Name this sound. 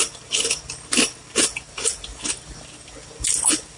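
chewing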